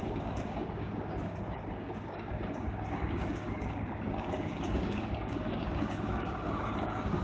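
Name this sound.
motorhome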